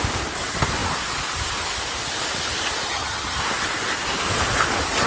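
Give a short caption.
Steady hiss of skis sliding over snow on a descent, with wind buffeting the microphone in a few low gusts and a few light clicks.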